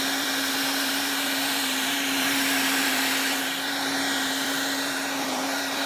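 Handheld hair dryer running steadily, a rush of air with a constant low hum under it.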